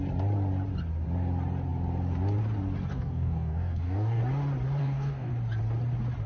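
Suzuki Sierra's swapped-in G16B 1.6-litre four-cylinder engine running under load while driving off-road in four-wheel-drive low range. Its note rises and falls with the throttle and climbs in pitch about four seconds in.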